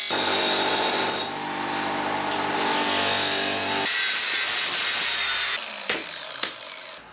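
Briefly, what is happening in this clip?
Workshop power tools running in a string of short cuts.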